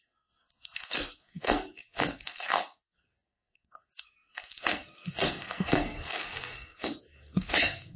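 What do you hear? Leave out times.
Foam-bead slime (clear slime mixed with Play-Doh and foam beads) squeezed and pressed by hand, popping and crackling sharply in quick runs of crackles with short pauses between them.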